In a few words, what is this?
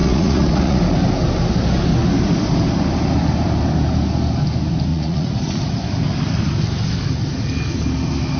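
engine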